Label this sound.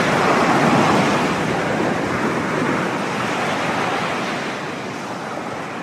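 ocean waves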